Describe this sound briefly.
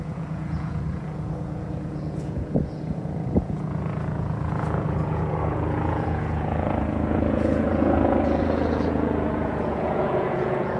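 An aircraft passing overhead.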